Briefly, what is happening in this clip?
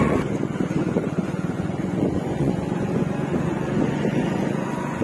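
Motor vehicle engine running steadily on the move, a continuous low hum with road noise.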